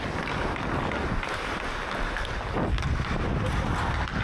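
Hockey skate blades striding and scraping on the ice, with wind buffeting the microphone of a helmet-mounted action camera and a few faint clicks of sticks on the ice.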